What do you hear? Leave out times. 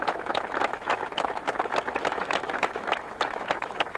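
A crowd of spectators applauding, a dense and steady patter of many hands clapping.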